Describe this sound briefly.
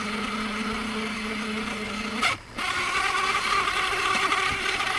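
Whine of an Axial Capra RC rock crawler's electric motor and geartrain, running steadily while driving over rock, with the pitch drifting slightly as its speed changes.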